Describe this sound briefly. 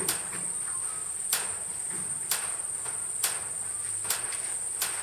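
Steady, high-pitched drone of insects.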